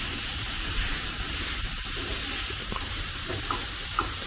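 Chopped celery and onion sizzling in ghee in a stainless-steel skillet while being stirred with a spatula: a steady, high frying hiss with a few light scrapes of the spatula against the pan.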